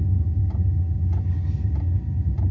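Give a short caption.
Chinese diesel parking heater starting up.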